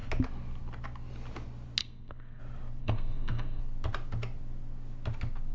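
Typing on a computer keyboard: scattered, irregular key clicks, with a low steady hum underneath.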